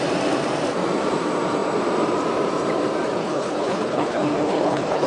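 Radio-controlled model heavy-haul truck running with a steady engine-like drone and a faint motor whine, over the constant background noise of a crowded hall.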